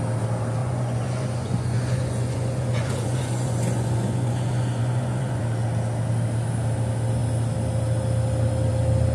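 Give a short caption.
Trane Symbio 700 rooftop HVAC unit running in cooling mode: a steady low mechanical hum from its compressors and condenser fan.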